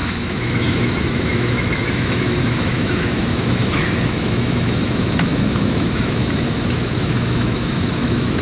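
Insects trilling in one steady high tone over a low, even rumble, with a few footsteps crunching on dry leaves at the start.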